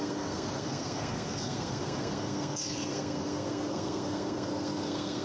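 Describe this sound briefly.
Plywood double sizer trimming machine running at a constant loud level: saw motors, conveyors and dust extraction make a steady drone with a constant hum, and a couple of short high whines fall in pitch along the way.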